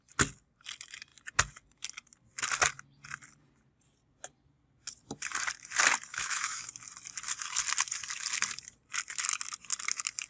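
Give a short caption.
Foil-lined plastic biscuit wrappers being torn open and crinkled by hand, in long spells of crackling with short pauses.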